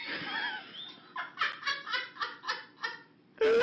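A person laughing while filming: a high squeal at first, then a string of short "ha-ha" bursts about four a second, and one very loud burst of laughter near the end.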